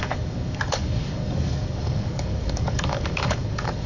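Computer keyboard keystrokes: a few keys at the start, one sharper click about a second in, and a quick run of keys near the end, over a low steady hum.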